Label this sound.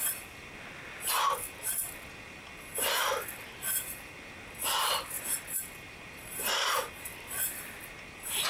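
mace swing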